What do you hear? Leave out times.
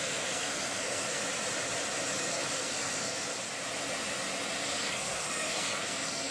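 Handheld hair dryer blowing steadily, used as a heat source to set the adhesive of grip tape on a pistol frame.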